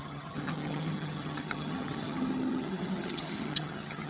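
A car engine running with a steady, even-pitched drone for about three seconds, heard from inside the car.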